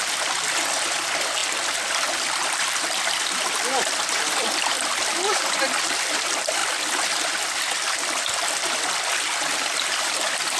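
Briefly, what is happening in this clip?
Small rocky mountain stream running and trickling steadily over a low rock ledge into a pool.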